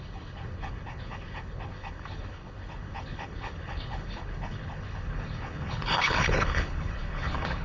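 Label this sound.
dog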